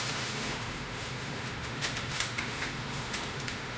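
Light rustling of paper wrapping and a few small sharp clicks as a small glass bottle wrapped in brown paper is handled and unwrapped.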